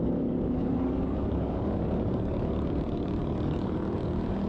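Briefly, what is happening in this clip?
Race car engine running hard, heard from an onboard camera. The pitch climbs and drops back in long repeated swings, accelerating and easing off lap after lap. Steady road and wind noise runs beneath it.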